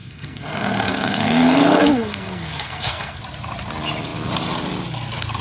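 A child's voice imitating a truck engine while pushing a toy dump truck. There is a buzzing, lip-trilled "brrrm" that rises and then falls in pitch, loudest about two seconds in, and a steady droning hum from about four seconds in.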